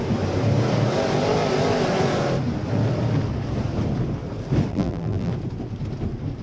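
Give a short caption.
Super late model dirt race car's V8 engine and chassis noise heard from inside the cockpit, running continuously.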